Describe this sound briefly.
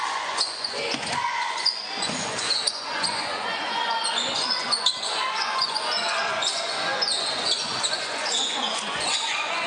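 Basketball dribbled on a hardwood gym floor during play, under steady chatter from spectators, all echoing in a large gym.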